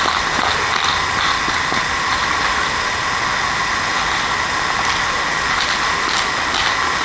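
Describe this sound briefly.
A cat's rattle toy rat clicking and rattling irregularly as the cat grabs, bites and kicks it on carpet, with soft scuffing.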